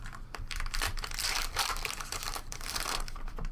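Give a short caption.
Foil trading-card pack wrappers being torn open and crinkled, with cards handled between them.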